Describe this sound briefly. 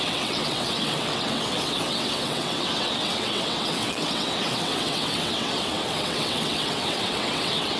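Dawn chorus of many small birds chirping and twittering continuously over a steady background hiss.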